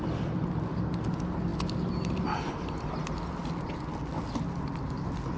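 Scattered sharp knocks and clicks of a bluefish being handled and unhooked on a kayak, with a couple of short high squeaks. Under it runs a steady low rumble of wind on the microphone.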